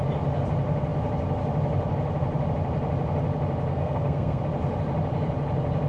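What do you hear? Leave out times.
Caterpillar C9 ACERT diesel engine of a 2004 Neoplan AN459 articulated transit bus running steadily, heard from inside the bus.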